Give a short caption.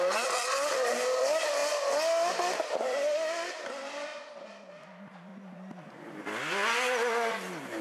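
Off-road rally cars passing flat out on a dirt stage.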